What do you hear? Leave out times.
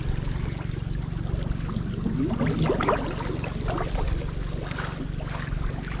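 Irregular splashing and rustling, like footsteps through shallow water and brush at the water's edge, over a steady low rumble.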